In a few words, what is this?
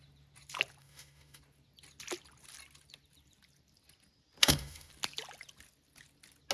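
boat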